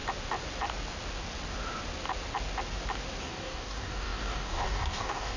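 Light metallic clicks from the mechanism of an Ellwe 2FB scale model two-stroke diesel engine that is not running, coming in short irregular groups of three or four.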